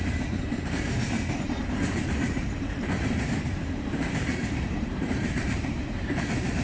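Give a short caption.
Coal train of steel hopper cars passing at speed: a steady, loud rumble of wheels on rail with an even rhythm of clicks as the wheels run over the rail joints.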